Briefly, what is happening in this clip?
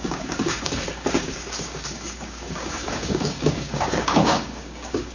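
Six-week-old Labrador Retriever puppies at play: small growls and whimpers come and go, with many quick clicks and scuffles as they move about.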